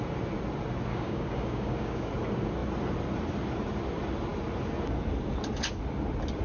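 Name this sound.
train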